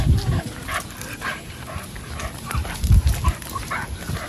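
A dog making brief sounds as it is walked on a leash, among scattered crunching footsteps on dry leaves and paving. Dull thumps come near the start and about three seconds in.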